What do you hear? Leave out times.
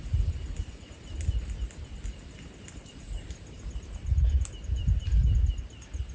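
Low, irregular rumbles of wind on the microphone over a faint, steady high insect trill.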